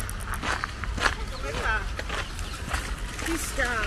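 Footsteps crunching on a gravel path, about two steps a second, with a short stretch of voice in the middle and again at the end.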